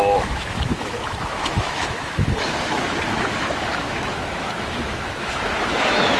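Wind buffeting the camcorder microphone in irregular gusts, over a steady rushing hiss of wind and sea.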